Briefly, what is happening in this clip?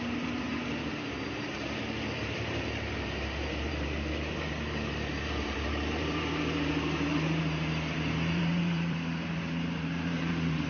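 Tanker truck's diesel engine labouring up a steep, wet climb, a loud steady drone.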